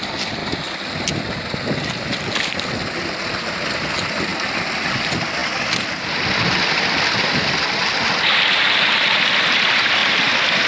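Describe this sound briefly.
Glacial meltwater stream running fast over stones and ice.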